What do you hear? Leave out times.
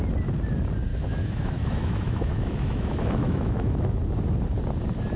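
Steady, loud wind rushing over the microphone during a hang glider flight.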